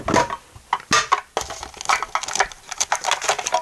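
A metal trading-card tin being handled and opened, with sharp clicks and clunks of the tin and its lid and the rustle of cards inside it.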